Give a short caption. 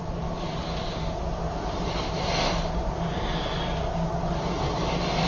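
A man's breathing while he does wide-grip press-ups.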